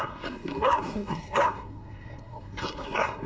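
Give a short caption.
A dog barking in short, sharp barks.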